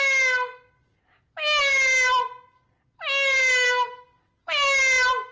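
A man mimicking a cat with his voice: four loud meows, each sliding down in pitch, spaced about a second and a half apart.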